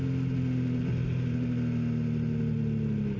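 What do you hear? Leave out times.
Motorcycle engine running hard, its pitch rising and falling continuously through a lap. There are a few sudden sharp drops in pitch that climb back up.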